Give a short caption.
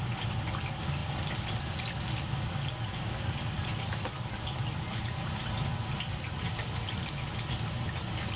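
Large chicken cutlet deep-frying in hot oil in a commercial fryer: a steady, dense sizzle and crackle.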